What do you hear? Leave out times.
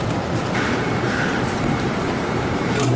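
Cake-factory machinery: steady clatter with scattered clicks and knocks.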